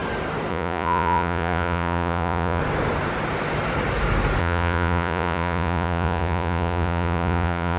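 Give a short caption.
Airbus A330neo's Rolls-Royce Trent 7000 turbofans running at low thrust as the airliner turns slowly at the runway end: a steady jet rumble.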